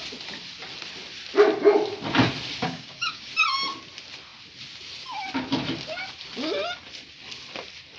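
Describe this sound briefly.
Great Pyrenees puppies whimpering and yipping in many short, high calls that rise and fall as they play with their mother.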